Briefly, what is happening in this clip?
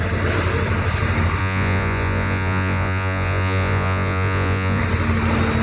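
A Caterpillar excavator's diesel engine runs steadily while its boom and bucket move.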